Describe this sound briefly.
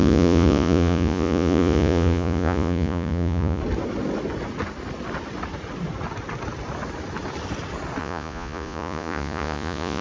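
Motorcycle engine running on the move, its pitch rising and falling as it speeds up and slows.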